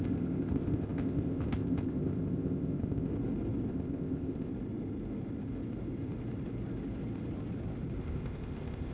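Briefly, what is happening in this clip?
Cabin noise inside a Boeing 737-800 on short final: steady engine and airflow noise.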